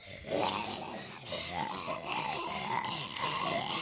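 A child's voice making a drawn-out silly noise with a wavering pitch, starting about half a second in and running on without words.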